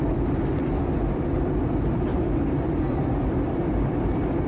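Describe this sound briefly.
Airbus A320 cabin noise during descent: a steady drone of the jet engines and rushing airflow, heard from inside the cabin at a window seat over the wing.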